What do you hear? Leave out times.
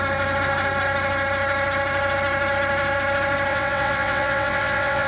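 Massey Ferguson 9500 tractor running steadily under load, driving the hydraulic auger of a tractor-mounted piling machine as it bores into soil, with a steady whine.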